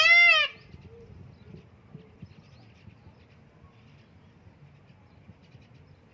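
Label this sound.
animal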